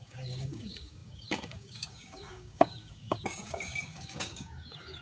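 Outdoor yard ambience: small birds chirping in repeated short, falling calls, with chickens clucking. A few sharp cracks and clicks come through, the loudest about three seconds in.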